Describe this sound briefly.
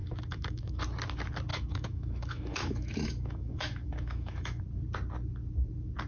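Scissors snipping into plastic packaging, with the plastic crinkling and crackling.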